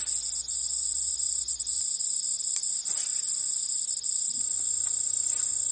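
Steady, high-pitched chorus of insects, a continuous shrill drone that neither breaks nor changes.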